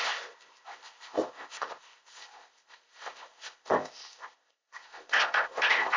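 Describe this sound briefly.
Livestock feed being tipped into a trough.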